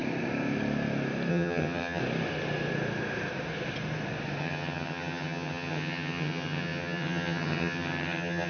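Steady machine drone: a low hum with a hiss above it, unchanging throughout.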